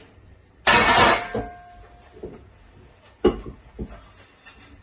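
Kitchenware being handled: a loud clatter about a second in that leaves a brief metallic ring, then a single knock about three and a half seconds in.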